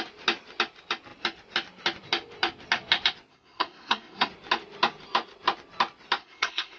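Hammer driving nails through a wooden tabletop into the legs beneath: quick, even strikes at about three a second, with a short pause a little under three and a half seconds in.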